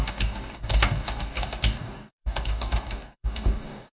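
Typing on a computer keyboard: a quick, irregular run of key clicks, broken by two short silences.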